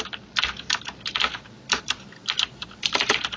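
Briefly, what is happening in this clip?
Typing on a computer keyboard: quick, irregular runs of keystrokes with a few short pauses.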